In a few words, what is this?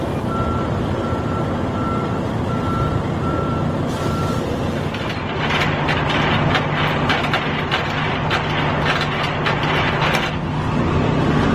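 semi truck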